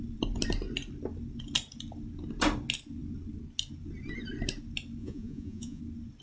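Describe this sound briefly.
Dry brown skin being scraped and picked off a dried avocado stone: faint, irregular scratches and clicks.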